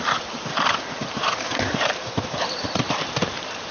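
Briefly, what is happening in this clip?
Hoofbeats of a ridden horse moving over grass turf, a run of irregular short strikes.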